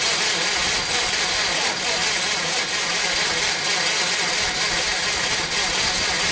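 1947 Crosley pickup's small four-cylinder engine being cranked over steadily by its starter motor without firing, which the owners put down to the tank probably being out of gas.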